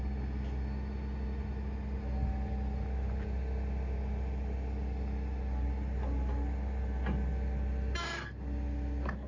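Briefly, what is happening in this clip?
Mecalac 6MCR's diesel engine idling steadily while its hydraulic pin-grabber quick coupler is worked.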